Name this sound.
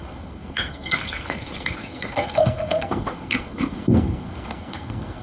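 wine pouring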